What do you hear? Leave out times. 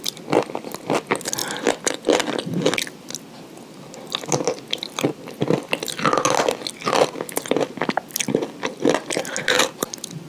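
Close-miked crunchy eating: hard frozen chocolate ice cream bitten and chewed off a metal spoon, in irregular clusters of crisp crackles with short pauses between mouthfuls.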